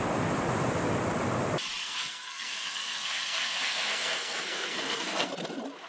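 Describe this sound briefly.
Hand ice auger boring into lake ice.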